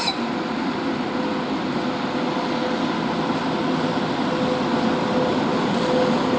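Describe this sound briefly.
A VL80K electric freight locomotive approaching and passing with a steady hum.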